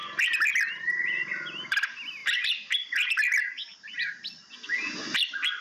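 Several caged songbirds calling and singing at once: a dense, overlapping mix of chirps and short whistled notes that rise and fall, with a few sharp clicks among them.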